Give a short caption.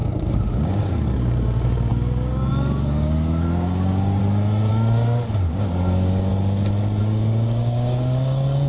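Motorcycle engine heard from on board, pulling away and accelerating with its pitch rising steadily.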